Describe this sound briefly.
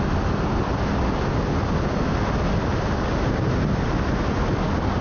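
Motorcycle cruising at steady highway speed: a constant rush of wind on the microphone and road noise.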